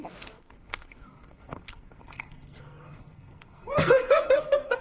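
Boys chewing mouthfuls of puri with wet mouth clicks and smacking. About four seconds in, a boy's voice breaks out in a loud, rapidly pulsing burst.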